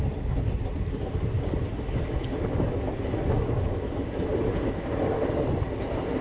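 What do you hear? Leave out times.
Passenger train running at speed, heard from an open coach door: a steady rumble of the coach wheels on the rails.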